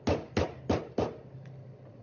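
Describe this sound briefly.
Meat cleaver chopping through beef ribs on a plastic cutting board.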